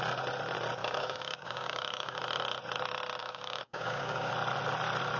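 Scroll saw running, its blade cutting a bevelled ring out of a wooden bowl blank with the table tilted. The sound breaks off briefly about four seconds in, then resumes.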